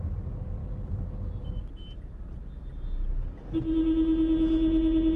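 Steady rumble of a car driving, heard from inside the cabin. About three and a half seconds in, a car horn sounds one steady blast of just under two seconds, the loudest sound here.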